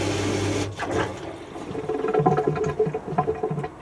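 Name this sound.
drain pump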